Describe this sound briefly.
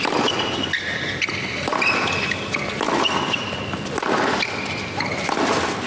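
Tennis rally on a hard court.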